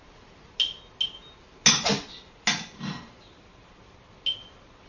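A metal spoon knocking and scraping against a ceramic plate and a glass jar while cooked oat porridge is spooned out. There are a few sharp clinks with a short ringing tone and two louder knocks in the middle.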